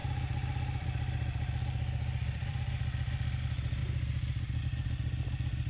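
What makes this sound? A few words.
motorcycle engine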